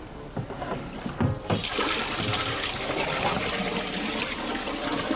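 Portable toilet cassette tipped up on end over a dump point: a couple of hard plastic knocks as it is handled, then rinse water pouring out of its spout in a steady rush from about a second in.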